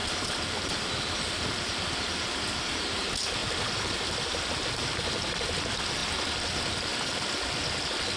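Steady rush of running water, with a couple of faint clicks.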